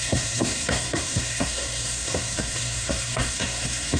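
Ground turkey sizzling in hot olive oil in a pot on high heat, with a spatula clicking and knocking against the pot in irregular strokes as it is stirred.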